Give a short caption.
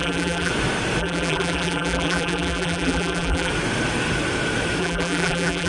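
Steady, loud machinery noise of a ship's engine room with its diesel engines and auxiliary machinery running, carrying a constant high-pitched whine over dense mechanical noise.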